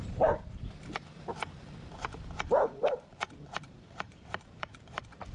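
A kitchen knife slicing carrots on a wooden cutting board: sharp knocks of the blade striking the board, irregular at about two to three a second. A dog barks in the background once near the start and twice in quick succession about two and a half seconds in.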